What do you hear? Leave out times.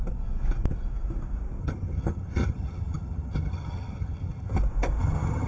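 Steady low rumble of cars and road traffic heard from inside a car.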